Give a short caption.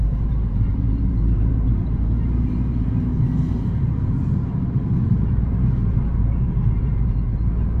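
Steady low engine and road rumble heard from inside a car's cabin as it drives.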